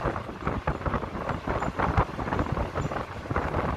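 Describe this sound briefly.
Passenger train coach running along the track: steady rumble with wheels clicking and rattling over the rails, and wind rushing past the open window.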